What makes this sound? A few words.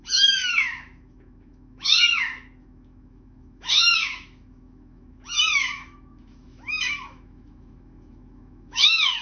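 kitten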